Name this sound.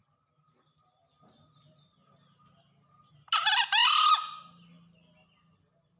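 junglefowl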